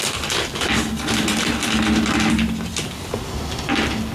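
A small plastic bag crinkling as it is handled and opened, with light, irregular clicks as hard plastic miniature parts are tipped out onto a cutting mat.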